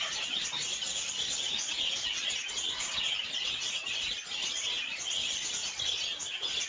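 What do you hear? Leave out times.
Many small caged birds chirping and squeaking together in a dense, unbroken, high-pitched chatter.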